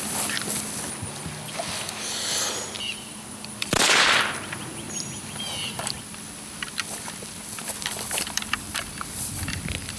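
A single rifle gunshot about three and a half seconds in: one sharp crack with a short decaying tail. Faint small clicks and quiet outdoor background sound surround it.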